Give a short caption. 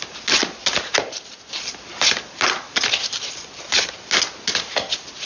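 Tarot cards being gathered up from a table and shuffled by hand: faint, irregular card clicks and slaps.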